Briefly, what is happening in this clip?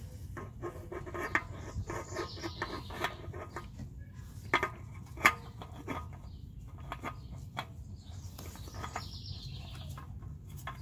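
A gloved hand screwing a new spin-on oil filter onto its mount by hand: a run of small clicks, taps and rubbing as the filter is turned.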